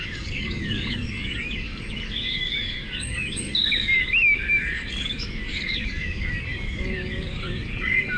Dawn, Malvern, UK - Dawn
Recorded overnight on the 5-6th June as an experiment by hanging the microphone rig out of the dormer window facing east towards the back garden. The mics are flat against the roof tiles which seems to enhance the stereo separation and maybe even a certain amount of boundary effect. The fox at the beginning has an echo I have not heard before, probably from the side of the Malvern Hills. The many jets are because of an international flight line a few miles south in Gloucestershire and is unusually busy possibly because of relaxed Covid restrictions in the UK. The cuckoo is the first I have heard for a few years. The ducks are 14 chicks, now almost fledged and ready to fly on our pond. This is the second year Mallard have nested here. This section of the overnight recording starts at 4.05am and on this day 77 years ago my Uncle Hubert was preparing to go ashore at Arromanches. I wonder what sounds he would have heard.
West Midlands, England, United Kingdom, 6 June 2021, 04:00